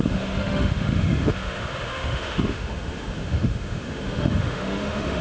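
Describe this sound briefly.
Land Rover Defender's engine labouring through deep muddy ruts, its revs rising and falling several times.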